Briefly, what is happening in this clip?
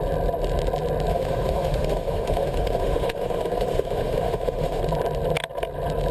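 Steady wind and tyre-on-asphalt road noise picked up by a GoPro riding on a bicycle.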